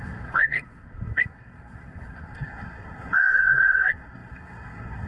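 Whistling to call the dogs: two short rising whistles, then one long steady whistle that turns up slightly at its end.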